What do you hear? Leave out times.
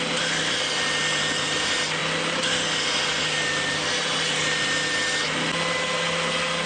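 Stationary belt sander running steadily while a wooden door offcut is pressed against the moving belt to shape it.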